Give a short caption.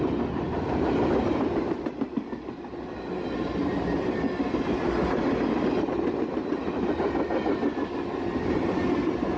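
Freight train cars rolling past close by.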